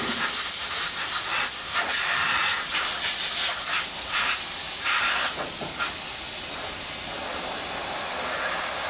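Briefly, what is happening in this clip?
Dry vapor steam cleaner jetting low-moisture steam at about 250 °F from its nozzle: a steady, loud hiss that swells and eases a little as the nozzle is worked over the surface.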